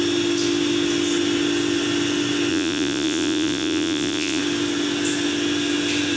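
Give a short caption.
Steady mechanical hum with a strong constant low tone, unchanging throughout.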